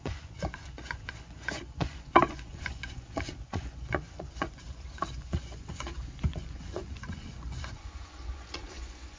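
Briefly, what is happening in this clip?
Stirring in a cooking pot, a utensil knocking against its sides.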